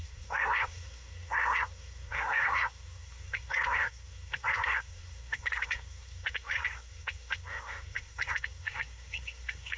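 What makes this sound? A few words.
quail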